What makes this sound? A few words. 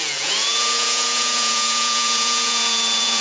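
electric drill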